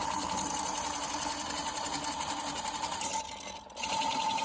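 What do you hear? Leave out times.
Wood lathe running with a steady whine while a hand-held gouge cuts into the spinning wooden workpiece.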